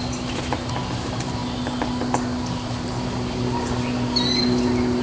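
A small bird calls twice, each a short chirp-like note, the first just after the start and the second about four and a half seconds later, with a few scattered faint taps between them. A steady low hum sits underneath.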